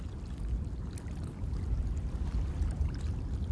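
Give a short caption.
Steady low rumble over the sea.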